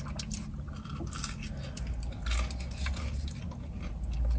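Close-up chewing and biting of food, with small irregular crunches and wet mouth sounds as breaded chicken is eaten, over a low steady hum.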